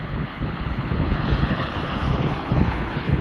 Soundscapes > Urban
Car passing by 3
Car passing by, recorded with a mobilephone Samsung Galaxy S25, recorded in windy and rainy evening in Tampere suburban area. Wet asphalt with a little gravel on top and car had wintertyres